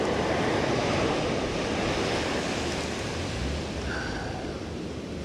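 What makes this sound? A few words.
ocean waves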